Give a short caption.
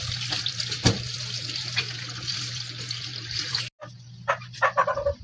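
Tap water running and splashing through a stainless mesh strainer in a steel sink as whole round scad are rubbed clean under it.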